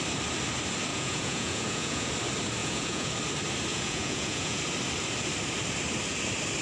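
Fast whitewater churning out below a concrete sluice gate: a loud, steady rushing roar.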